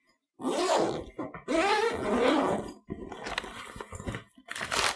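Heavy-duty zipper on a padded soft gun case being unzipped, in three or four rasping pulls starting about half a second in.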